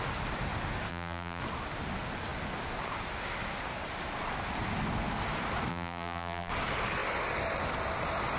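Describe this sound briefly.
Street ambience in a heavy snowstorm.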